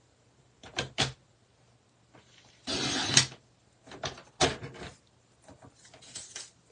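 Sliding-blade paper trimmer cutting designer paper: two clicks about half a second in, then a short scraping slide of the blade along its rail about two and a half seconds in, the loudest sound, followed by scattered taps and paper rustling as the paper is handled.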